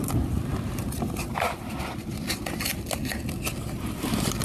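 A folded paper toy pizza box being opened by hand: a string of light paper rustles and small sharp clicks.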